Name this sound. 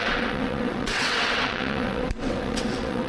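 rifle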